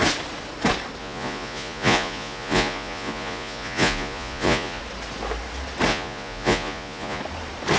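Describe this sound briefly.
Wet laundry being slapped against a flat stone during hand-washing.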